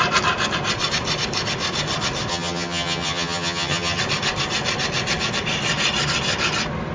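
Sandpaper rubbed by hand in quick, even back-and-forth strokes along an iron muzzleloader trigger guard, smoothing the metal to an even finish. The strokes stop about six and a half seconds in, and a light tap follows.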